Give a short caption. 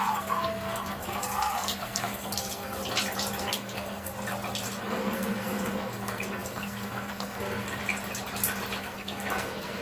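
Water spraying from a handheld shower hose: a steady rush with scattered splashes and drips, over a steady low hum.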